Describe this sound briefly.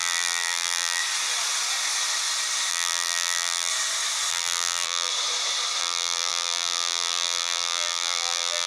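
A sawmill's vertical band saw running steadily and ripping a log lengthwise into slabs as it is fed through the blade. It makes a continuous, even, hissing noise.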